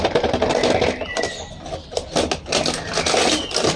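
Plastic and cardboard toy packaging crackling and rustling in quick, irregular clicks as an action figure is taken out of its box.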